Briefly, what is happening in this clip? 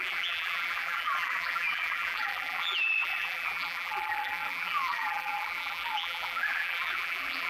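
A chorus of many birds whistling and chirping, short overlapping notes sliding up and down.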